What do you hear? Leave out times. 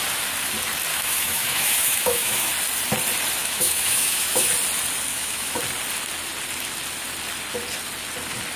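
Spicy stir-fried webfoot octopus and pork belly sizzling in a frying pan.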